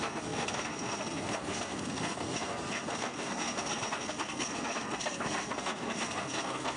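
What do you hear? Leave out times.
Excavator-mounted hydraulic drum cutter grinding into weathered rock: a steady, loud grinding with a dense crackle of the cutter picks on stone, over the excavator's running engine.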